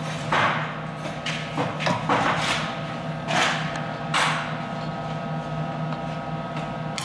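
Steady electrical hum from a running Hughes Model 250B welding power supply. Over it come a series of scraping, rustling handling noises as a small wire and tab are set between the weld head's brass electrodes, then a single sharp click near the end.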